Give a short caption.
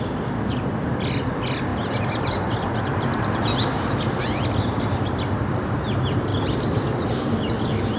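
Bull-headed shrike calling: quick runs of short, high notes, coming in bursts through most of the stretch.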